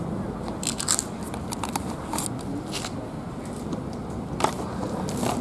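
Dry leaves crackling and crunching underfoot in a few irregular clusters, over steady low background noise.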